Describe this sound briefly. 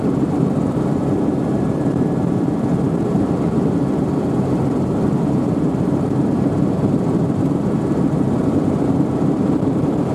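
Helicopter engine and rotor noise heard from inside the cabin in flight, a steady drone.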